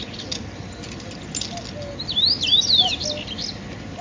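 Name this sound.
bird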